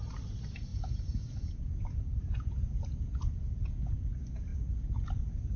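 Steady low rumble of open-air background noise with faint, irregular small clicks and ticks scattered through it.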